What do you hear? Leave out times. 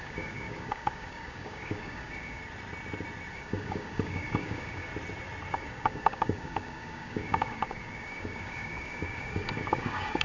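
Wind rumbling and buffeting against the camera and its housing in flight under a tandem paraglider, with scattered clicks and a thin, slightly wavering high tone that drops out now and then.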